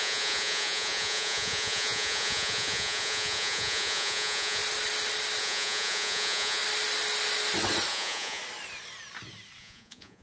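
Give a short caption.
Ryobi electric drill running steadily under load, a blunt twist bit boring through a steel fender panel.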